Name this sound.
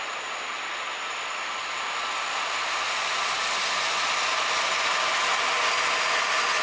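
passenger train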